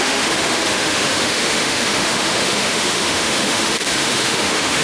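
Indoor swimming-pool hall ambience: a steady, even rushing noise, with one short click about four seconds in.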